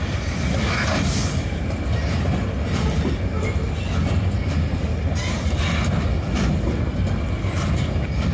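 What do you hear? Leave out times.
Freight train of enclosed double-deck car-carrier wagons rolling past at a level crossing: a steady low rumble of wheels on rail with repeated clacks as the wheelsets pass.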